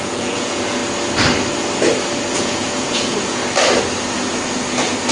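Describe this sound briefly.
A few short knocks and clinks of kitchen items being handled.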